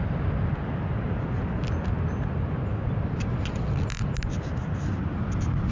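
Handling noise close to the microphone: a handful of sharp clicks and ticks, the loudest a little past four seconds in, over a steady low rumble.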